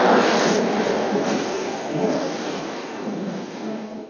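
A steady rushing noise with no voice in it, fading out gradually.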